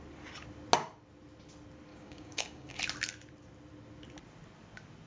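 Eggs being cracked on the rim of a ceramic bowl. There is a sharp knock about a second in, then a click and a short crunchy crackle around three seconds in as the shell breaks apart.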